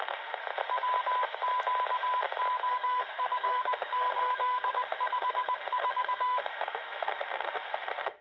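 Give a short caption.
A Uniden BC125AT scanner's speaker opens its squelch on a narrowband FM signal and plays hissing static. Through most of it runs a keyed tone of long and short beeps in a Morse-code-like pattern.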